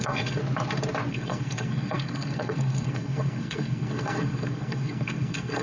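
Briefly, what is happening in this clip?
Purple pincher hermit crabs scrabbling and digging in a sand substrate: irregular light clicks, scratches and patter of legs, shells and grains, a few sharper knocks among them, over a steady low hum.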